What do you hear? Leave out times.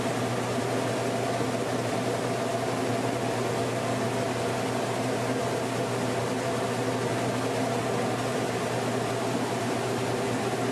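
Mini rice mill running steadily: an even machine noise with a constant hum underneath.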